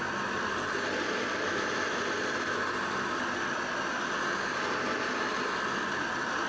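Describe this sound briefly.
Hoover model 719 upright vacuum cleaner running steadily with a constant motor whine while being pushed over carpet.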